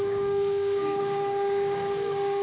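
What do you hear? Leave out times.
CNC router's electric spindle running at speed with a steady whine while its cutter routes lettering into a wooden board, the cut adding a rough rasping underneath.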